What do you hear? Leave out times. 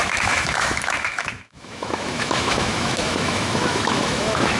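Tennis court ambience: scattered sharp taps of tennis balls bouncing and being struck, over a steady outdoor background.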